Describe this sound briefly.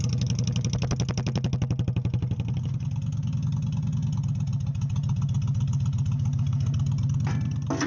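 V-twin cruiser motorcycle engine running steadily with an even low pulsing.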